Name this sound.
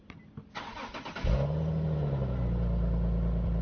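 car engine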